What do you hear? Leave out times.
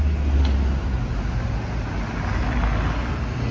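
Street traffic: a double-decker bus's engine running low as it passes, over a steady hiss of other vehicles.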